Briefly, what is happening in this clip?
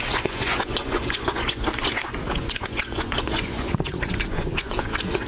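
Close-miked crackling and wet squelching as a marinated shrimp's shell is cracked and peeled apart by hand, with rapid small clicks throughout.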